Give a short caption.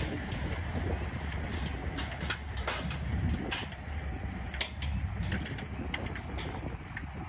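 International 885XL tractor's diesel engine running steadily as it pulls an International 445 small-bale baler through the hay.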